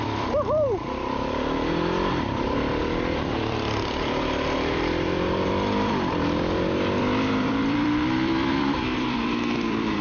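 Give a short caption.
Yamaha dirt bike engine revving up and down under hard acceleration as the bike is ridden, the pitch rising and falling again and again.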